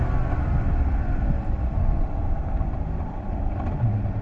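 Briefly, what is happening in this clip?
The Honda NS250R's two-stroke V-twin engine running on the move.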